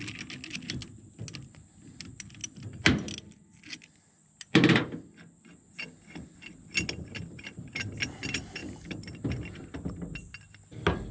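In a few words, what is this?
ratchet wrench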